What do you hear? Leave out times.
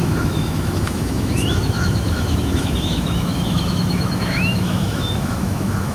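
A steady low rumble with many birds calling over it.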